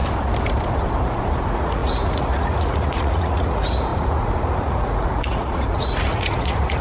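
A small songbird sings twice, each a quick, high trill stepping down in pitch, with a few single high notes between. A few sharp clicks sound over a steady low rumble of wind or distant noise.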